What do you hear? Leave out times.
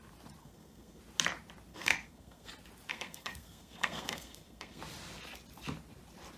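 Old English Sheepdog puppy gnawing a whole dried quail treat: irregular crunches and crackles of bone and dried skin between its teeth.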